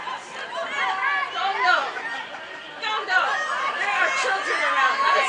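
Many high-pitched voices calling and shouting over one another, with no single clear word. They ease off briefly about halfway through, then pick up again, busier.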